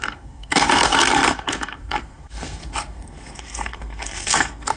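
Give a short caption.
Small sweets and their plastic and cardboard packaging handled by hand: a string of light clicks, taps and rattles.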